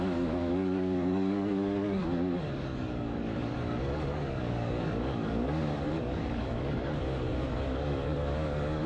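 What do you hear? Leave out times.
Off-road motorcycle engine heard close up from a camera mounted on the bike, revving up and down as the rider works the throttle and gears.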